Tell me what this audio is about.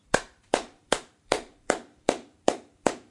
A short soft repeated slow clapping audio take